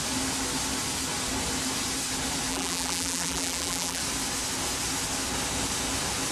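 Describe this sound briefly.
Steam locomotive Wee Georgie Wood standing in steam, hissing steadily and unbroken, with a faint steady hum underneath.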